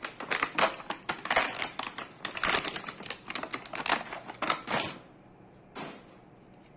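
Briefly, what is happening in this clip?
Plastic blister packaging crackling and popping as a toy truck is pulled out of it.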